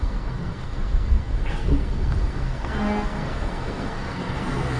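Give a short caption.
City street traffic heard while walking: motor vehicles passing over a steady low rumble.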